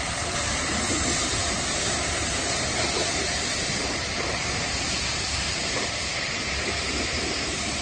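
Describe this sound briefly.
Lancashire & Yorkshire Railway No. 957, a 0-6-0 steam locomotive, hissing steam.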